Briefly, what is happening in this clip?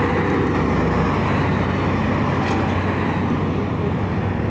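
Heavy diesel trucks running and passing on a highway, with a steady engine drone and road noise.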